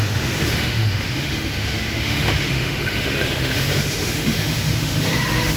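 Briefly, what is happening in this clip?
A car on a wet, slushy street: steady road and tyre noise over a low engine rumble, the hiss swelling and fading several times.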